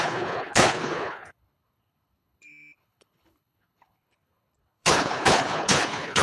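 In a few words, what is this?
revolver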